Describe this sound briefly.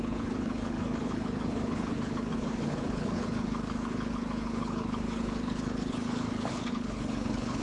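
Sears Suburban SS12 garden tractor's engine running at a steady speed.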